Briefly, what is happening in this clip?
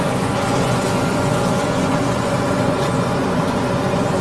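Hake steak simmering in garlic, olive oil and white wine in a frying pan, a steady sizzle with a couple of small pops, over a steady hum.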